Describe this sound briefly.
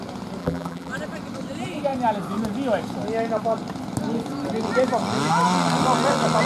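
Outdoor voices and shouts of players and spectators at a youth football match.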